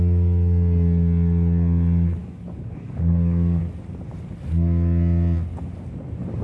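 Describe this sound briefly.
Ship's horn of the self-unloading lake freighter Capt. Henry Jackman, low-pitched and loud.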